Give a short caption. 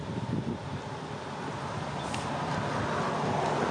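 A motor vehicle's engine coming closer.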